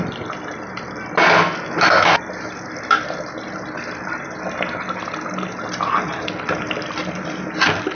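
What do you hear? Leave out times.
Aluminium pressure cooker being opened, over a steady low hiss.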